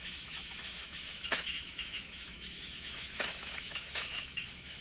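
Thin plastic bag rustling and crinkling as speared fish are pushed off a spear's prongs into it, with two sharp crackles, one about one and a half seconds in and another about three and a half seconds in, and a smaller one just after.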